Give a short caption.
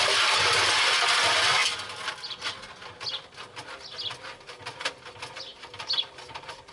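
LG front-loading washing machine drum turning with loose brick pieces inside, grinding and rattling against the steel drum.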